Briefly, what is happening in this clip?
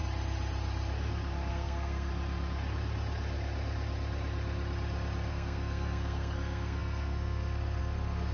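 Kubota loader's diesel engine running steadily while the loader arm is worked through its travel on the hydraulics. The engine note shifts a few times as the hydraulics take load, showing the rebuilt arm pins and bosses moving freely.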